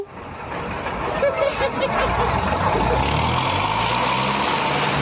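Engine of an armoured military vehicle running, heard from on top of the vehicle: a low, steady hum that grows louder about two seconds in, with voices in the background.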